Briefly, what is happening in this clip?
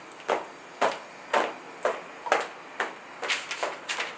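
Pink paint being flicked by hand and spattered onto a canvas.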